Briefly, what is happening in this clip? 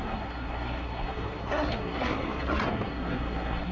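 Excavator's diesel engine running steadily.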